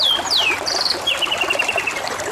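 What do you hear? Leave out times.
Domestic canary singing in repeated phrases of fast trills and chirps, over a steady trickle of running water.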